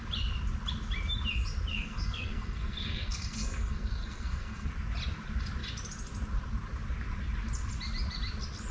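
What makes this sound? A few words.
bird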